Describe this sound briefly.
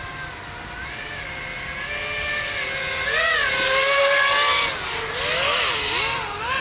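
Flypro XJaguar racing quadcopter's motors and propellers whining, the pitch rising and falling with the throttle.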